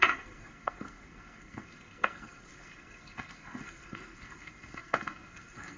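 Wooden spatula stirring and scraping chopped shallots and garlic around a non-stick electric pot, with the light sizzle of frying in oil and scattered knocks of the spatula on the pan. A sharp clatter at the very start is the loudest sound.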